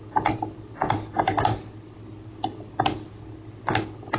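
Keys of a TI-84 Plus Silver Edition graphing calculator being pressed: about eight short clicks at an uneven pace, some in quick pairs, as a number and a minus sign are entered.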